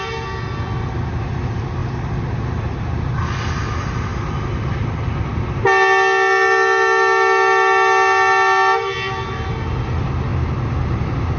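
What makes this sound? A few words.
diesel locomotive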